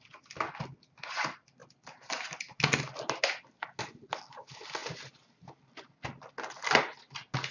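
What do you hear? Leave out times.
A cardboard trading-card box being opened and the card packs inside handled and torn open: many short, irregular rustles and rips of paper and wrapper.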